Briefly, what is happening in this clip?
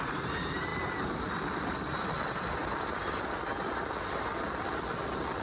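Loud, steady wind rush over the microphone together with the rumble of a Test Track ride vehicle speeding along its outdoor track.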